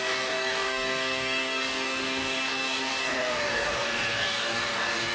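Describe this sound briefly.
Formula One car's high-revving engine heard onboard. It comes off a corner and accelerates.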